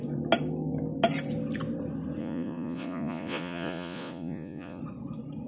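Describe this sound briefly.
A metal spoon clinking and scraping against a plate during a meal.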